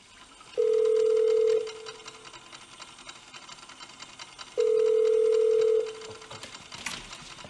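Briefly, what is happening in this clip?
Telephone ringing tone.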